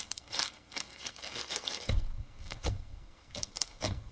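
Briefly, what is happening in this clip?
Icy slime, a thin slime mixed with fake snow pieces and jumbo foam beads, crackling and popping in quick irregular clicks as hands stretch, fold and press it. This is the sizzle and crunch of icy slime.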